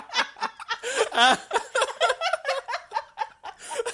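People laughing loudly in quick, rhythmic bursts of giggling and chuckling.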